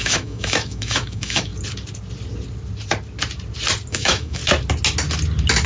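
A tarot deck being shuffled by hand: soft, irregular clicks and riffles of card edges, thinning out briefly about two seconds in before picking up again.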